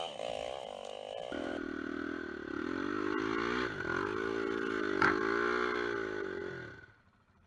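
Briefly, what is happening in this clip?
Honda XR250R single-cylinder four-stroke dirt bike engine revving up and down repeatedly as it is ridden over rough ground.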